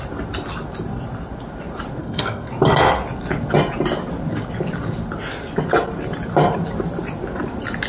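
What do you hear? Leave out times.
Chopsticks and a spoon clinking and tapping against ceramic plates and bowls during a meal: scattered sharp clinks, a few louder than the rest.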